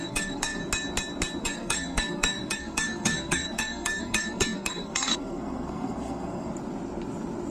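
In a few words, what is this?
hammer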